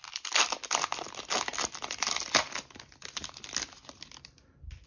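Foil-lined Upper Deck hockey card pack wrapper being torn open and crinkled by hand: a dense crackle of tearing and crumpling that dies away after about four seconds.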